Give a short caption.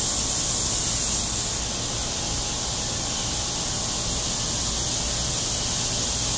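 Steady high-pitched outdoor hiss with a faint low rumble beneath, and no distinct events.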